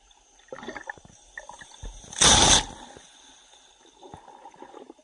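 Surf wave breaking over a wading freediver: a loud crash of whitewater about two and a half seconds in, with water sloshing and splashing against the camera before and after it.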